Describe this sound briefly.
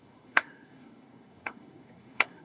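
Irregular small metallic clicks, taps and knocks of a screwdriver and fingers working the screws and metal battery mount bracket of a Bruno SRE-2750 stair lift.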